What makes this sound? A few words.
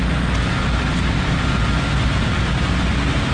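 ambient noise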